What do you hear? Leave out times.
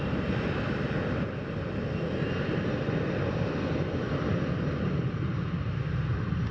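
Boeing 737-500's CFM56 turbofan engines at takeoff thrust.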